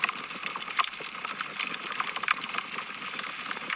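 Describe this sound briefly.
Wood fire crackling: a constant stream of small, irregular pops and snaps over a soft hiss.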